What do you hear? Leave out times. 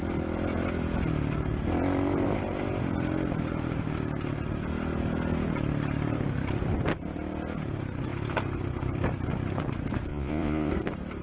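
Engine of a 250 cc dirt bike being ridden along a rough, rocky track, its pitch rising and falling with the throttle, with brief dips where the throttle is rolled off, heard from the rider's helmet.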